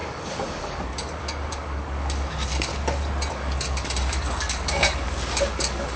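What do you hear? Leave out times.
Light clicks and knocks of boots and hands on the rungs of an aluminium ladder as a man climbs down it, over a steady low rumble.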